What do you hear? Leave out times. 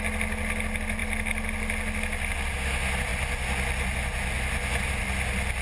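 Kolb ultralight aircraft's engine and pusher propeller running steadily in flight, a constant loud drone.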